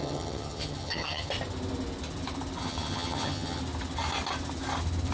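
A few clinks and knocks of a spoon and bowl against a saucepan as liquid is poured into a cheese sauce and stirred, over a steady low hum.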